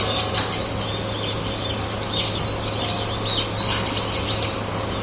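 Birds chirping faintly: short quick high calls in small clusters, a group every second or so, over a low steady hum.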